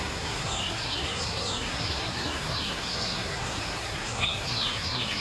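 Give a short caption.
Small birds chirping in trees, short falling chirps in quick runs repeating throughout, over a steady outdoor hiss.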